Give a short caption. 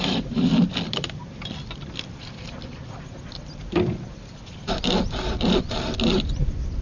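A hand-held blade sawing back and forth through a tree branch.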